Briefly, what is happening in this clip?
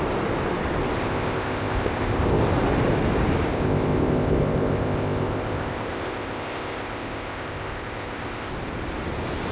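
Ocean surf breaking and washing up a sand beach.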